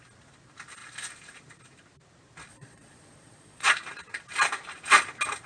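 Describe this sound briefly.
Foil wrapper of a Donruss Optic trading-card pack being torn open.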